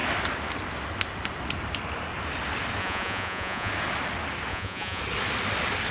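Small waves washing onto a sandy shore, a steady hiss of surf, with wind rumbling on the microphone.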